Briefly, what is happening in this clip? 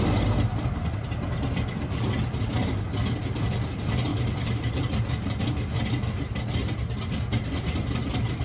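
Republic P-47 Thunderbolt's 18-cylinder Pratt & Whitney R-2800 radial engine idling steadily on the ground.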